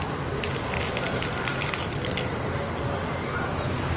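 Crisp batter of deep-fried chicken crackling as the piece is held and torn by hand: a scatter of short, sharp crackles.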